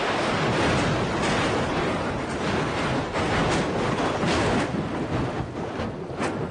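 Volkswagen van crashing and rolling over: a loud, continuous din of crashing with many sharp impacts, dying down near the end.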